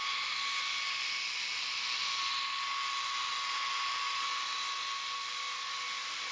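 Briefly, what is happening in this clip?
Small electric motors of a Silverlit RC coaxial toy helicopter running, with the twin rotors whirring: a steady, high-pitched whine.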